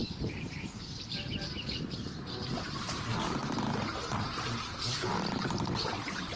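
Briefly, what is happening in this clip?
Swallows twittering in quick high chirps from their mud nests under a concrete bridge, over water sloshing around a small boat.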